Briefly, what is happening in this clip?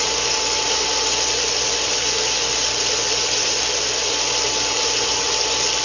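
Shrimp with garlic, celery and onion sizzling steadily in olive oil in a pan on an induction cooktop, with a thin steady tone running underneath.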